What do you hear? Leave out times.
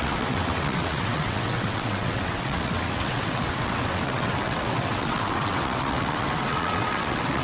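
Steady rush of city street traffic, an even noise with no distinct events.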